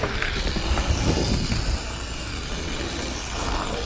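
Tiny Nano Racers Jeep Gladiator RC truck's small electric motor and gears whirring as it drives across a hard floor, with a few light clicks near the start.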